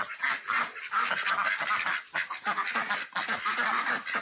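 A mixed flock of farmyard ducks quacking, with many short calls overlapping in quick succession.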